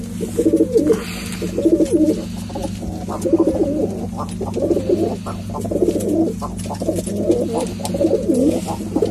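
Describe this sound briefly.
Domestic pigeons cooing over and over, several birds' calls overlapping almost without a break, over a steady low hum.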